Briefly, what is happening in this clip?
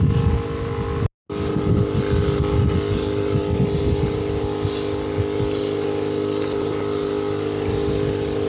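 Motorized knapsack sprayer's pump running with a steady hum while spraying pesticide through its lance.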